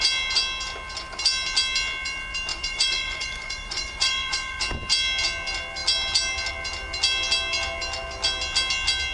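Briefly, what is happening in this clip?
Railroad crossing bell ringing steadily while an approaching locomotive's air horn sounds the grade-crossing signal: long, long, short, long. The last blast is the loudest and drops in pitch as the locomotive reaches the crossing. The rumble and clatter of the train rolling through the crossing follows.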